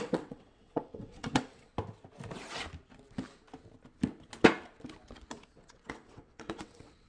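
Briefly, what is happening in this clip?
Trading-card packaging being handled on a tabletop: plastic wrap crinkling and tearing, with many scattered clicks and taps from cards and boxes.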